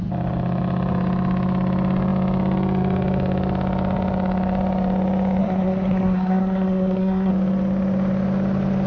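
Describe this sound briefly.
Engine of a lifted, Chevrolet Corvair Lakewood-bodied off-road recovery rig revving under load as it tows a stuck pickup through soft sand on a recovery rope.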